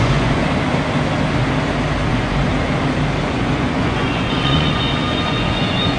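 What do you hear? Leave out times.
BMW E39 M5's 4.9-litre V8 idling steadily.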